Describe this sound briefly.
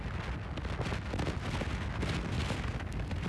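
Gale-force wind gusting near 60 mph and buffeting the microphone: loud, continuous wind noise with a deep rumble that swells and eases with the gusts.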